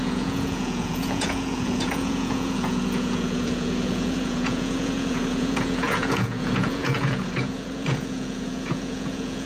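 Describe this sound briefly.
Caterpillar backhoe loader's diesel engine running at a steady pitch while the backhoe digs, with scattered sharp knocks from the bucket and arm working in the soil.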